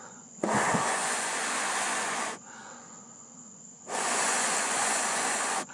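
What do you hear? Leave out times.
A person blowing hard on glowing charcoal in long puffs of rushing air, about eleven of them with short breaths between, to fan the coals alight.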